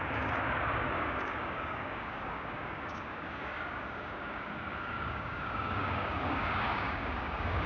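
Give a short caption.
Boeing 737-800 airliner's CFM56 turbofan engines on landing, with a thin whine slowly falling in pitch as it touches down.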